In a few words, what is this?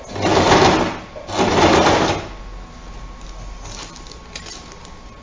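sewing machine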